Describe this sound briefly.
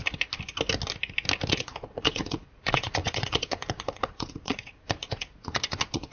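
Fast touch typing on a Happy Hacking Keyboard with Topre electrostatic capacitive switches: a rapid, dense run of keystrokes with a few short pauses between bursts.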